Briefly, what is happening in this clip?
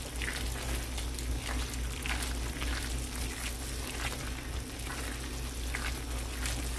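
Cream sauce sizzling in a frying pan as tongs toss spaghetti and chicken through it: a steady sizzle with soft, scattered stirring sounds.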